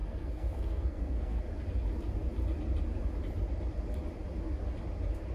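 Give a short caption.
Steady low rumble of a moving vehicle running without a break.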